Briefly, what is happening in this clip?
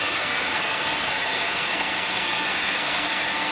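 Industrial continuous nut fryer and its conveyors running: a loud, steady machine noise with a constant whine and light, irregular ticking.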